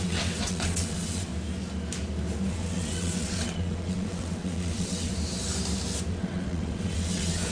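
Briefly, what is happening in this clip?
A comb drawn again and again through long hair close to the microphone, each stroke a short rustling hiss, with a steady low hum underneath.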